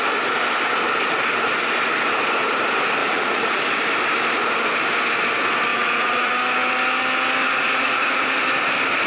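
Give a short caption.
Motorcycle at highway speed: loud steady wind rush over the microphone.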